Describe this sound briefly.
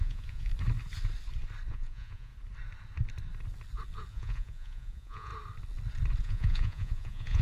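Mountain bike riding fast down a rough dirt singletrack: tyres rolling over dirt and stones and the bike knocking and rattling over bumps, over a steady low rumble of wind on the camera's microphone.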